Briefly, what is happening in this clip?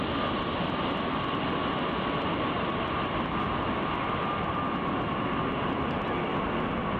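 Eight TF33 turbofan engines of a B-52H Stratofortress at takeoff power: loud, steady jet noise with a thin high whine over it as the bomber takes off and climbs away.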